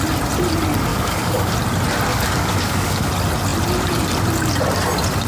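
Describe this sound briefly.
Small garden pond fountain splashing and trickling steadily into the water.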